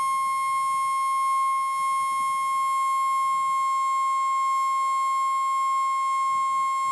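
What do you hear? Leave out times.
Edwards Model F electric siren, freshly restored, running at full speed: a loud, steady high-pitched scream held at one unchanging pitch.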